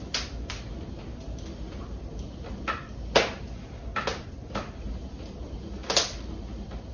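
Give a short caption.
Irregular wooden clicks and knocks from hands working on a spinning wheel's flyer and bobbin.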